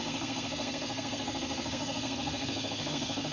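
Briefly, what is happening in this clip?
Compressor-driven vacuum extractor running steadily, with a fast, even pulsing, as it sucks decarbonising cleaning fluid and loosened carbon out of an engine's spark plug holes through a thin tube.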